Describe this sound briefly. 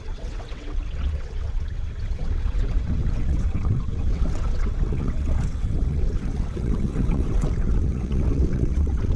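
Wind noise on the microphone, a low, fluctuating rush, over river water lapping against a kayak's hull as it drifts downstream.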